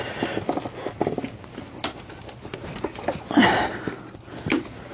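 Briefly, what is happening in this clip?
Scattered clicks and light knocks of bolts, tools and plastic parts being handled around the timing belt cover of an engine bay, while wiring is moved aside.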